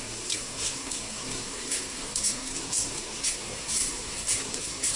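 Eating by hand: fingers working chana pulao on a plastic plate and chewing, a run of small irregular clicks and smacks, two or three a second, over a steady low hum.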